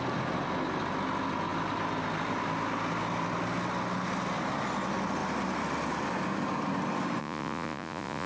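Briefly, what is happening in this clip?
Volvo EC290CL excavator's diesel engine and hydraulics working hard, the engine pitch rising and falling as the boom and bucket move.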